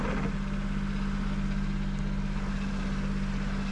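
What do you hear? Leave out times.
Small car's engine idling steadily, left running to warm up in the snow, with a few light taps over the hum.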